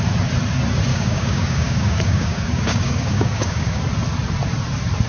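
Steady low outdoor rumble with a few faint clicks about halfway through; no monkey calls stand out.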